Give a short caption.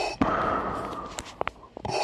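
Darth Vader-style respirator breathing: two slow, hissing breath cycles. Each is cut by a sharp click and trails off.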